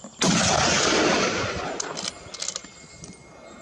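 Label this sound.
gunshot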